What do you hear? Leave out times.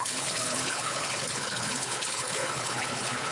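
Pancake dough deep-frying in a wok of hot oil: a steady sizzle dotted with small crackles.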